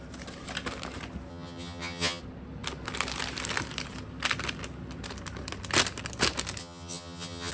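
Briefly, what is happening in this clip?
Packaging being crinkled and handled: irregular crackles and rustles, several of them sharp and loud.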